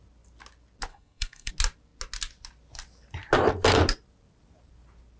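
Handling noises from fabric pieces and a small pressing iron: a run of light clicks and taps, then a short louder rustle about three seconds in.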